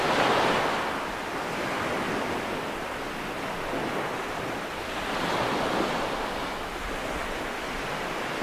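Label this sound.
ocean waves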